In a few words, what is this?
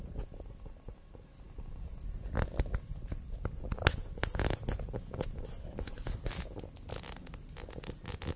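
kitten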